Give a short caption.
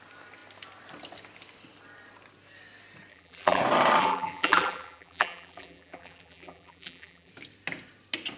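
Wild boar stew simmering with a low sizzle in a frying pan.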